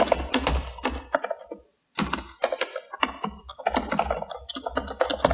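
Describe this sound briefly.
Typing on a computer keyboard.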